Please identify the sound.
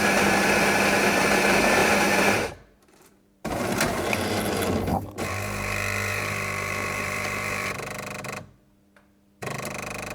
Sound effects > Other mechanisms, engines, machines
coffee machine cup
CoffeMachine and some coffe from machninecoffe Recorded that sound by myself with Recorder H1 Essential / in office
Cup, Coffe